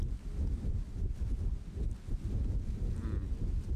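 Wind buffeting the microphone: a loud, uneven low rumble, with a brief faint voice about three seconds in.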